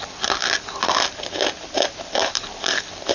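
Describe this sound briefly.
Dry white clay being bitten and chewed.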